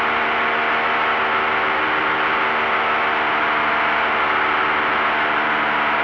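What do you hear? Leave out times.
Paramotor engine and propeller droning steadily in flight, its pitch drifting slightly up and down.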